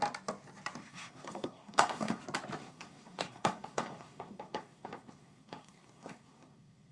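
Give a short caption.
An Airedale terrier sniffing and nosing at a round treat-puzzle disc and pawing at it, making irregular clicks and knocks as the puzzle's covers and base are pushed about, mixed with short sniffing bursts.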